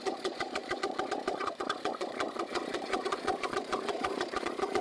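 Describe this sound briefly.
British Seagull 102 outboard, a single-cylinder two-stroke, running steadily on test with its leg in a tub of water, making a rapid, even beat.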